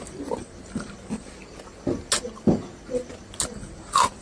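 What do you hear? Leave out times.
Close-up mouth sounds of a man eating meat and raw onion: irregular chewing clicks, smacks and crunches.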